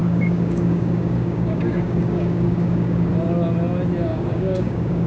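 Steady low hum of a standing TEMU2000 Puyuma electric train, its onboard equipment running while it waits at the platform.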